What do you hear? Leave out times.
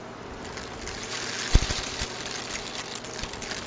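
Shark Navigator XL upright vacuum running with its brushroll off, sucking up a crunchy mix of glitter, star confetti, sequins and grit from carpet. A dense crackling rattle of debris going up through the machine rides over the motor's steady hum, thinning out at times.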